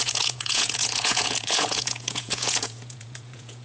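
Wrapper of a hockey card pack crinkling and tearing as it is ripped open by hand; the crinkling stops about three seconds in, leaving a few faint ticks.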